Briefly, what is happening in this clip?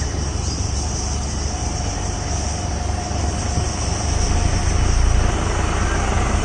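Motorcycle engine idling with a steady low rumble, under a steady high-pitched hiss.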